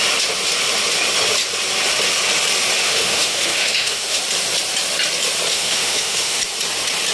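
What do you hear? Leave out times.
Circular sock-knitting machines running: a steady, dense high-pitched clatter and hiss of the needles.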